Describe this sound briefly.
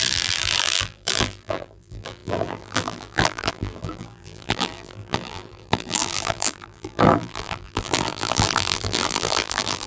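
Foil trading-card pack wrappers crinkling and tearing open, with cards and a plastic toploader handled in short rustles and clicks.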